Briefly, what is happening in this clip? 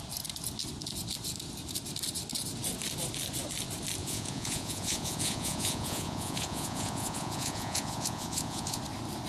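Knife working over a raw fish as it is cleaned for curry.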